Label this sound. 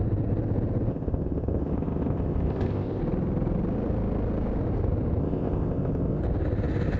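motorcycle engine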